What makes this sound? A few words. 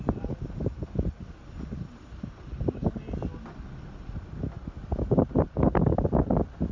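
wind noise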